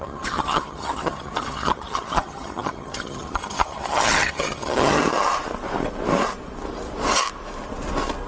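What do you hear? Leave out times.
A metal ladle scraping and scooping thick frost buildup in a freezer compartment.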